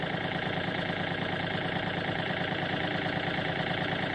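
A compact tractor's engine idling steadily.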